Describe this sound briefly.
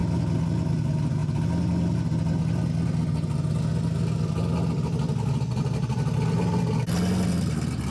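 Race car's engine running loudly at a steady idle.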